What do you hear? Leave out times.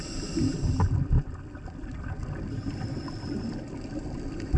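Underwater sound picked up by a submerged camera: a steady low rumble and gurgle of moving water.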